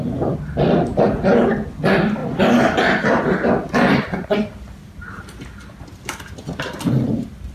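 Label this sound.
dog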